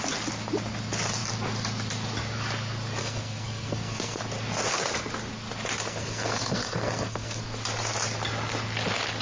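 Footsteps crunching through dry leaves and fallen palm fronds, irregular crackles and scrapes, over a steady low hum.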